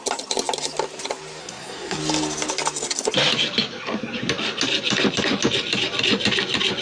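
Small metal tools clicking and scraping against a CRT TV's circuit board as a broken ceramic part is worked off it, the scraping growing busier about three seconds in. A low steady hum sits under the first few seconds.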